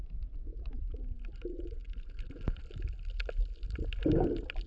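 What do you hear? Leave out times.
Underwater sound picked up by an action camera's microphone while submerged.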